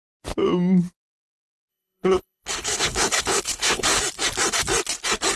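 Hand saw sawing in quick back-and-forth strokes, about four a second, starting a little under three seconds in and stopping near the end. A short pitched vocal sound comes about half a second in.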